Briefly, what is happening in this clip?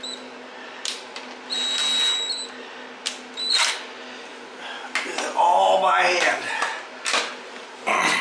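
Cordless drill spinning a socket to run in the differential carrier's bearing cap bolts.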